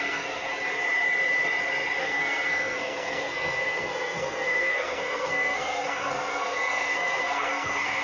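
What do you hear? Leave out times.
Handheld hair dryer running steadily on high while blow-drying a wet dog, a constant rush of air with a steady hum and whine.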